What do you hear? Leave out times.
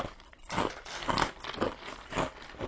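Clear ice cubes being bitten and chewed: a constant run of sharp cracks and crunches, with several much louder bites scattered through.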